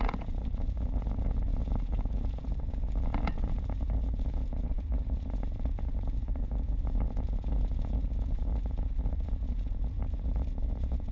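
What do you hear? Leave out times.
Steady road and tyre noise heard inside a car's cabin at highway speed on rain-wet pavement.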